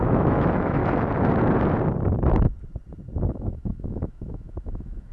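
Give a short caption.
Loud wind buffeting the microphone of a camera carried through the air in flight.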